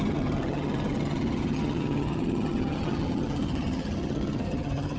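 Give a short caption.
Jackhammer working in the street, heard from inside an apartment near the front window.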